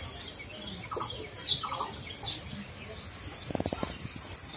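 Birds chirping in the background: scattered short high chirps, then a quick run of about seven evenly spaced high chirps near the end.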